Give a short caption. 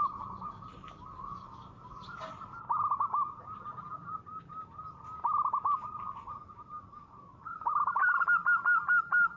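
Zebra dove (perkutut) giving its rapid, trilled cooing calls in short repeated phrases.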